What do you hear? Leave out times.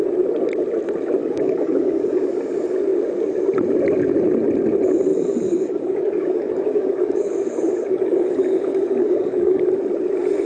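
Underwater sound in a scuba diving pool: a steady, muffled rumble of water.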